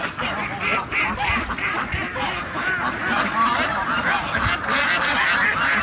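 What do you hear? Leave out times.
A large flock of mallards and domestic ducks quacking and calling nonstop as they crowd together to eat scattered corn, a dense, overlapping chorus.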